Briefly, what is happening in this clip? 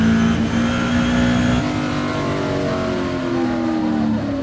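Race car engines heard onboard, revs climbing and falling through upshifts, braking and downshifts. It starts with a BMW E30 M3 touring car's four-cylinder inside its cabin.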